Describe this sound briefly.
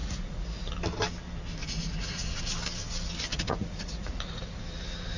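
Card stock being handled on a paper trimmer: light paper rustles and a couple of small taps, and a sliding scrape as the trimmer blade runs through the card. A steady low hum lies under it.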